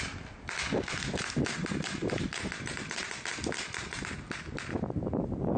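Paintball markers firing in rapid, irregular volleys: several sharp pops a second from more than one gun.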